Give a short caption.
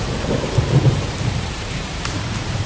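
Steady rain with rolls of thunder.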